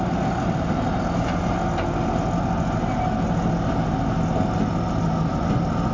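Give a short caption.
M62 diesel locomotive's two-stroke V12 diesel engine running with a steady, even note as the locomotive moves slowly away.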